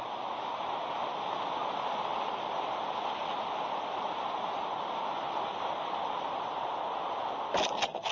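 Steady rushing of air past an FPV fixed-wing plane's onboard camera as it glides in low. Near the end comes a quick run of sharp knocks and scrapes as the plane touches down and skids onto the grass.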